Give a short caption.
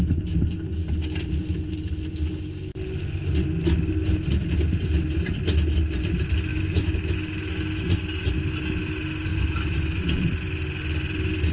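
Kubota U25-3 mini digger's diesel engine running steadily under load while its grading bucket scrapes and crunches through loose Type 1 crushed stone, spreading it level.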